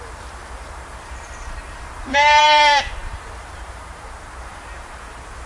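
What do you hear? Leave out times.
Sheep bleating.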